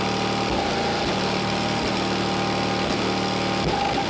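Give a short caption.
Bass from an SPL competition car audio system in an SUV, played very loud. It is a steady, unbroken distorted rumble that overloads the microphone.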